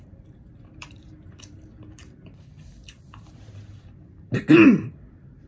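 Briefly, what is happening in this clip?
Close-up eating sounds: soft chewing with scattered wet mouth clicks and smacks as seafood boil is eaten.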